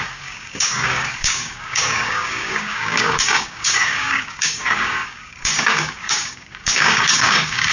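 Two Takara Tomy Beyblade Burst tops, Z Achilles and Hazard Kerbeus, spinning in a plastic stadium, with a steady whirring scrape on the stadium floor. They clash in sharp clacks about every half second to a second.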